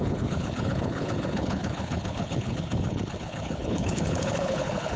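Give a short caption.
Small fishing boat's engine running steadily under wind and water noise, with a few brief rattling clicks.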